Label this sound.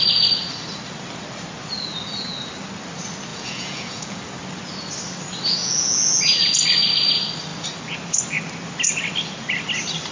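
birds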